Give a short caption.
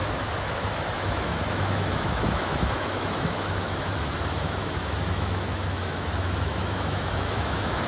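Lake Erie waves breaking on a sandy beach: a steady wash of surf, with a low rumble that comes and goes underneath.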